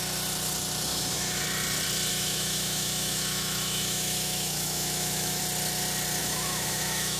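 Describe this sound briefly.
Gas engine of a trailer-mounted pressure washer running steadily at full speed.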